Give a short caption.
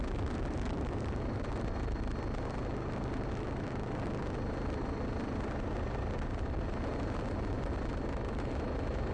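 Helicopter engine and rotor noise, loud and steady throughout.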